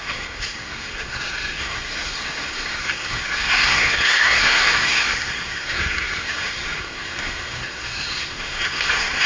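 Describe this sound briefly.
Skis scraping and carving over packed, tracked piste snow in swelling rushes.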